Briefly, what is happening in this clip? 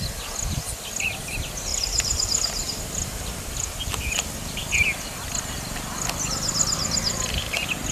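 Low, uneven rumble of an electric-hauled train still some way off and approaching, with birds chirping and giving short rapid trills now and then.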